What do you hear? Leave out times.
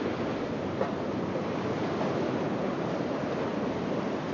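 Rough surf and breaking waves rushing steadily, with wind buffeting the microphone.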